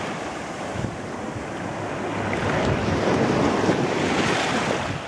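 Small sea waves washing into the sandy shallows, the surf swelling to its loudest about two and a half to four and a half seconds in and then easing as the water draws back.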